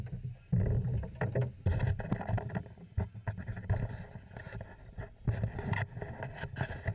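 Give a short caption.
Handling noise from a GoPro camera in its housing as it is gripped and moved by hand.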